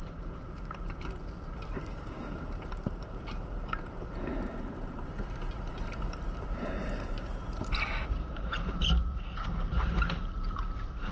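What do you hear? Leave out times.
Steady low underwater rumble picked up through a diving camera's housing, with a faint steady hum and scattered clicks and knocks.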